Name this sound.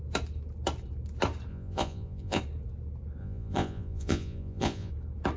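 hatchet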